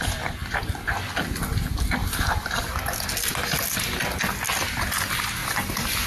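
Puppies suckling at their mother dog's teats: a run of soft wet sucking and smacking clicks, busier and louder in the second half.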